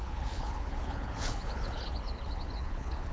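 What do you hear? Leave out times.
Steady low wind rumble on the microphone.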